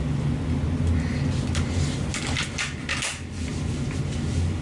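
A low steady hum with a handful of light clicks and knocks, clustered between about one and a half and three seconds in.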